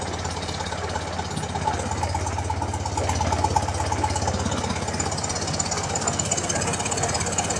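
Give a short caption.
BMW R90/6 air-cooled flat-twin (boxer) engine started on choke.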